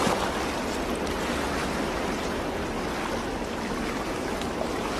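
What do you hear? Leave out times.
Sea surf washing onto a sandy shore, a steady rush of waves with a few slight swells.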